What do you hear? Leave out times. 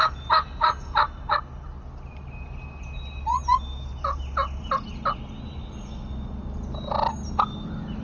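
Wild turkeys calling.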